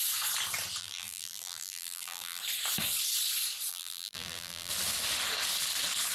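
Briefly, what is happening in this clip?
Climbing perch frying in oil in an iron wok, a loud steady sizzle with small crackles.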